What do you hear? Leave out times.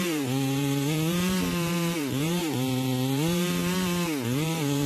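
Two-stroke chainsaw cutting into a tree trunk at full throttle, its pitch wavering up and down as it bogs under load and recovers.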